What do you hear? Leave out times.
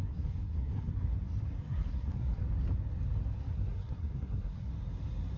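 Car cabin noise while driving: a steady low rumble of the engine and tyres on a paved road.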